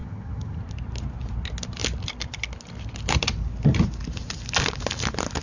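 Clear plastic shrink-wrap crinkling and tearing as it is slit and peeled off a small cardboard box. Quiet at first, then a run of sharp crackles from about one and a half seconds in.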